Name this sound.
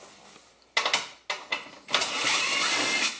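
cordless drill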